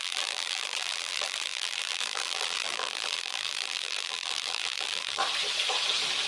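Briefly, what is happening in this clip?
Kitchen knife chopping fried liver on a wooden cutting board: irregular runs of sharp knocks.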